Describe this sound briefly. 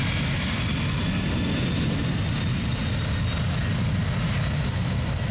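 Twin-engine widebody jet freighter on its takeoff roll, engines at takeoff thrust.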